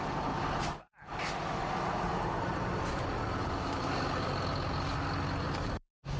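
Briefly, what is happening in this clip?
Log skidder's diesel engine running steadily close by, a low, even drone.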